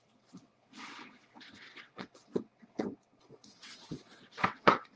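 Cardboard trading-card hobby box being opened and handled: rubbing and sliding of the lid and packs, with scattered taps and a louder pair of knocks near the end.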